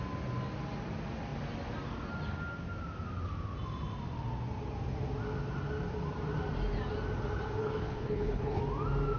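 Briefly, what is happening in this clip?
Emergency vehicle siren over traffic rumble.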